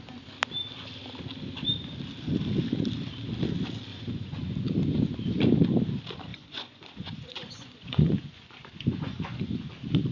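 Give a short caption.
Indistinct voices of a group of students talking, coming and going in loud patches.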